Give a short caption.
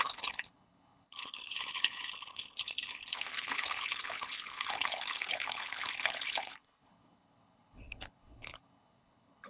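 Water running and splashing over a plastic compact case as it is rinsed.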